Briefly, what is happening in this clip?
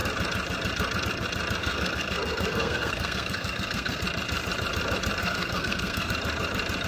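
Engine-driven concrete mixer running steadily while cement, sand and gravel are mixed in its drum.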